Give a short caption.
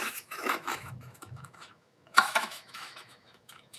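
Workbench handling noises of tools and parts: irregular clicks, taps and rustling.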